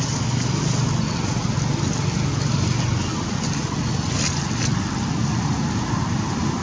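Steady low rumbling background noise at an even level, with a few faint clicks about halfway through and again near the end.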